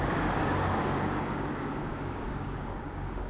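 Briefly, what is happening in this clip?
Street traffic: cars and vans driving past.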